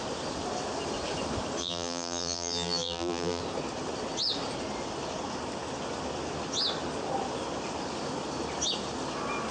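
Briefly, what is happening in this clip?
Small garden birds calling.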